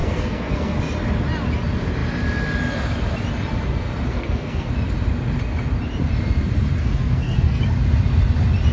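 Double-stack intermodal freight train's container well cars rolling past, a steady low rumble of steel wheels on rail that grows a little louder near the end.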